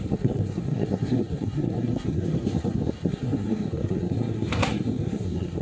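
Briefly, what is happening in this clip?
Steady low fan noise, a rushing hum with no change in pitch.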